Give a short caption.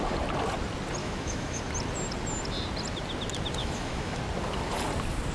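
Kayak paddle strokes in calm water.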